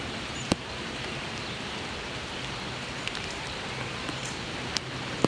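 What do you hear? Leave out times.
Steady rain hiss, broken by a few sharp ticks of drops landing close by, with a faint low hum underneath.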